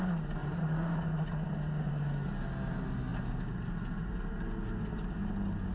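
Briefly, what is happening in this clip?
Folkrace car's engine heard from inside its stripped-out cabin while racing in a heat.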